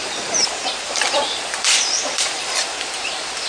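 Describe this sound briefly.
Short bird calls over outdoor background.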